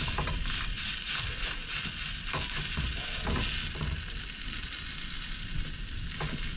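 Sausages and black pudding sizzling steadily in a RidgeMonkey pan on a gas camping stove. Two sharp clicks, about two and three seconds in, come from the knife and tongs against the pan as the sausages are cut.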